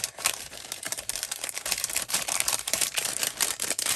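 Craft papers rustling and crackling as they are handled and leafed through: many crisp rustles close together.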